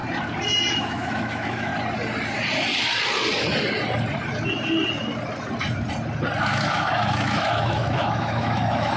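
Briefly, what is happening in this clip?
Sonalika 750 DI tractor's diesel engine running steadily as the tractor drives with its front loader.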